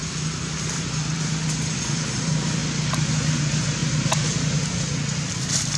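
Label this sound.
vehicle engine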